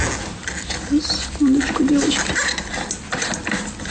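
Light clicks and taps of a light bulb being screwed into the socket of a dome lamp while the shade is handled, with one firmer knock just after the start. The incandescent heating bulb is being swapped back for an ordinary lighting bulb.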